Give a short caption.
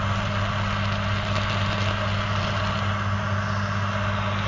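Butane torch flame burning steadily, a constant hiss over a low hum.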